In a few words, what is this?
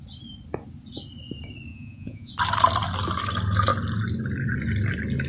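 pouring water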